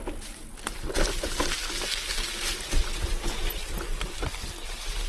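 Mountain bike rolling down a dirt trail: tyre noise over the ground with irregular clicks and knocks as the bike rattles over bumps.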